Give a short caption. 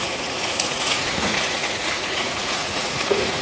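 Sliced onions and bell peppers sizzling faintly in a pan as they sweat, stirred with a spatula, with a few light scrapes and taps.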